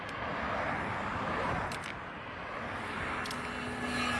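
Loud, steady outdoor street din with traffic noise. A held pitched tone sounds for about a second and a half near the end.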